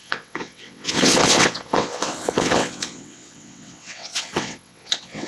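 Hard plastic parts of an RC car being handled and fitted: irregular clicks and knocks, with a loud cluster of rattling about a second in and a few scattered knocks after it.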